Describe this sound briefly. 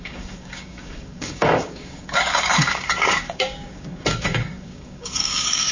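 Soup ingredients and bowls being handled at a ceramic slow-cooker pot.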